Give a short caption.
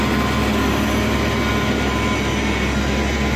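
Caterpillar 140H motor grader's diesel engine running steadily close by, together with a dump truck's engine: a continuous heavy-machinery drone with a faint whine.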